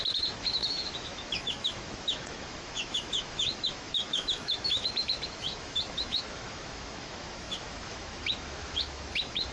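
Baby chicks peeping: a quick run of short, high peeps for the first six seconds or so, then only a few scattered peeps near the end.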